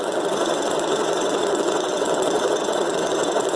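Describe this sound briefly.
Brother FS101 computerized sewing machine stitching a decorative embroidery stitch.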